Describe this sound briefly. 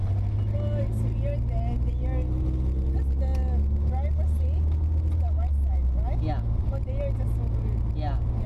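A van's engine and road rumble heard from inside the cabin as it drives off.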